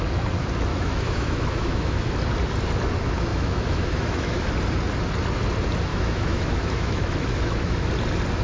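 Steady rush of a fast, shallow creek riffle, with a heavy low rumble of wind on the microphone.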